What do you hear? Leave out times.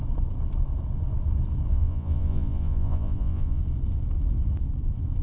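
Steady low rumble of a vehicle driving slowly on an unpaved dirt road, heard from inside the cabin: engine and tyres on gravel, with a few faint knocks from the rough surface.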